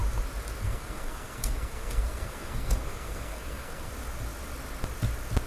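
A handful of separate, irregularly spaced clicks from the computer's input devices during 3D sculpting, over a steady low rumble of room and microphone noise.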